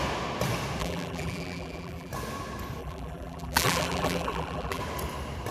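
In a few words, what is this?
badminton racket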